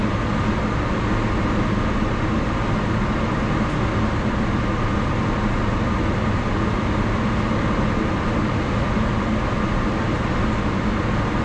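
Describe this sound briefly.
Steady cabin noise inside a Boeing 777-300ER taxiing with its GE90-115B engines at idle: an even rumble with a low hum and a higher held tone, unchanging throughout.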